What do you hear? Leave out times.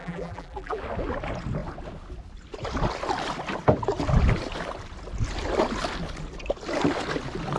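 Canoe paddle strokes in lake water.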